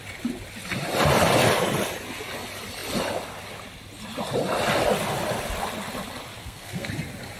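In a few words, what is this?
sea waves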